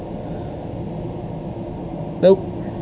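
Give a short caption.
Ventilation system running with a steady, low, even hum.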